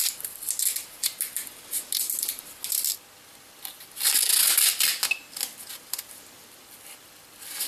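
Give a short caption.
Masking tape being pulled off the roll in rasping strips and torn while parts are wrapped, with handling rustle between pulls.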